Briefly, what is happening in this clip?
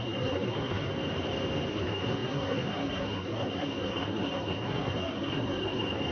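English Electric Class 20 diesel locomotive's engine running steadily, with the class's high, constant turbocharger whistle over a low rumble.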